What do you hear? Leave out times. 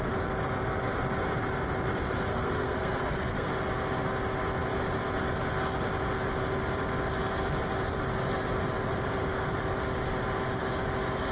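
Steady rushing noise of wind and travel on a small head-worn camera's microphone while moving along a street, with a few constant whining tones over it.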